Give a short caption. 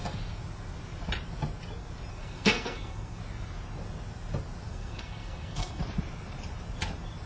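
Hand tools working on a projector lamp's metal housing.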